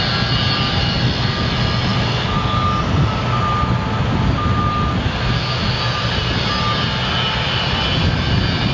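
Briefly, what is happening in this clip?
Steady low drone of a crane's diesel engine running while it holds and moves a lifted load. Faint thin whining tones come and go above it.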